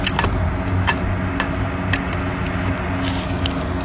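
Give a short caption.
A few sharp metallic clicks and taps as the poppet valve spring and cover are handled and pressed onto an outboard's powerhead.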